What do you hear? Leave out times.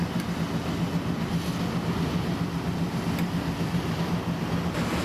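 Two KiwiRail DH class diesel shunting locomotives (GE U10B type) running close by at low speed, a steady engine drone.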